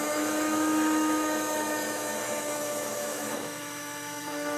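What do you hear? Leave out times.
High-speed spindle of a CNC engraving machine running with a steady whine.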